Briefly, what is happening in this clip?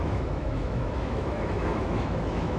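London Underground tube train at the platform or under way, a loud, steady rumble that is heaviest at the low end.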